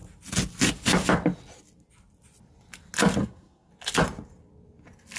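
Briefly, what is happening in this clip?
Chef's knife chopping vegetables on a wooden cutting board.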